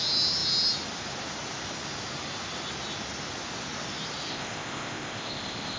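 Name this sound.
cicada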